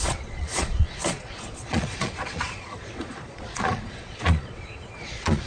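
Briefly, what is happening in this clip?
Knife cutting raw sheep offal on a wooden cutting board.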